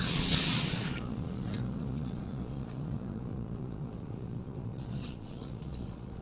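Car cabin noise while driving slowly: a steady low engine and road hum, with a burst of hiss lasting about a second, starting just after the beginning.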